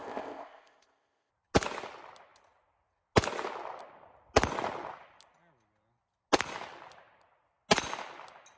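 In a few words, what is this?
pistol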